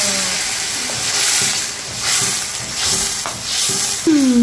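Tomato paste and onions sizzling in a stainless steel pot as a metal ladle stirs them, the hiss swelling with each stroke. There is one sharp click about three and a half seconds in, and a long falling tone near the end.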